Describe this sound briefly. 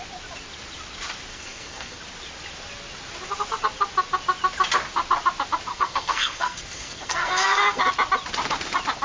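Rooster clucking in two fast runs of rapid pulsed notes.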